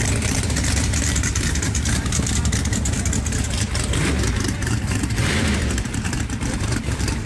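Drag race car's engine running loud near the starting line, with a rough, rapid exhaust beat.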